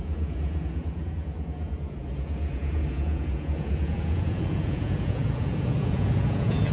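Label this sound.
freight train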